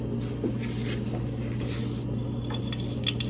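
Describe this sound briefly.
Pork breakfast sausage links sizzling in hot bacon grease in a frying pan, a steady crackle of many small pops as more links are laid in.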